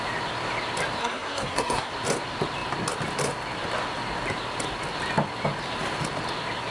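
Quail chicks moving and pecking about in wood-shaving bedding: irregular soft clicks and taps over a steady hiss and a faint constant tone.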